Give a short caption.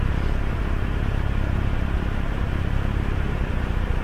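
Steady hum and hiss of a machine running in the background, even throughout with no breaks or changes.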